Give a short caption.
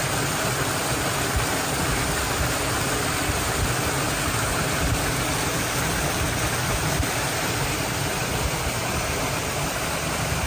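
Steady rush of water from a rock-garden fountain cascading over rocks into a pool, with a few soft low bumps here and there.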